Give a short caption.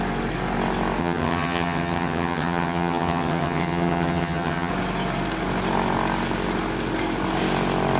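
Concrete vibrating beam screed (plate vibrator) running steadily as it is drawn over wet concrete: a constant motor drone with buzzing vibration.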